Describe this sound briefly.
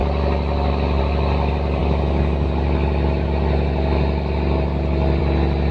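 Fishing boat's engine running steadily at an even speed.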